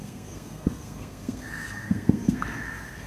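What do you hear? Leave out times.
Marker pen writing on a whiteboard.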